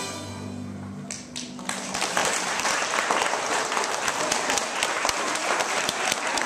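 Audience applauding: a lull at first, then many hands clapping from about two seconds in, steady to the end.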